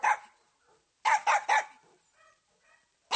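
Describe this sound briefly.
Puppy barking in quick runs of two to four short barks, with brief pauses between runs.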